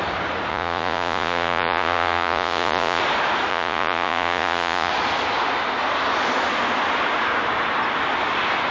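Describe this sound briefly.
Airbus A380's four jet engines at take-off thrust during the take-off roll.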